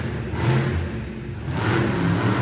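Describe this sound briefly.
Monster truck engine revving hard in repeated surges.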